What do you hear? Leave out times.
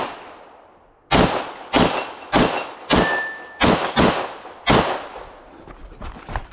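Glock 17 9mm pistol fired in several quick strings of shots, some twenty or more in all, with short pauses between the strings.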